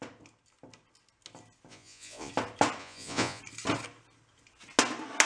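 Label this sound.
hammer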